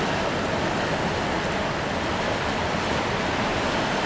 大屯溪, 淡水區, New Taipei City - At the river to the sea
At the river to the sea, the waves
Zoom H2n MS+H6 XY
New Taipei City, Tamsui District, 15 April 2016, 09:22